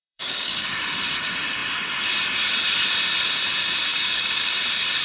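Small handheld gas torch burning with a steady hiss, its blue flame heating a brass letter to tin it with solder. The hiss cuts in abruptly a fraction of a second in.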